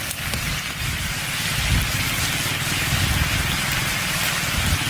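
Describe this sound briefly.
Lamb liver and vegetables sizzling on a large flat iron pan over a wood fire. After a quieter start with a few sharp clicks.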